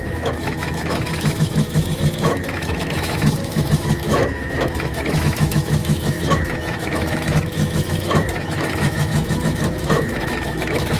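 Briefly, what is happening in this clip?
Surface-mount pick-and-place machine running as it places parts on circuit boards: fast pulsing motor whir in bursts.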